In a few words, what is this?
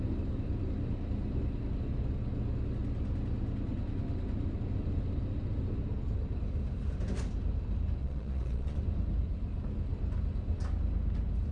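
boat motor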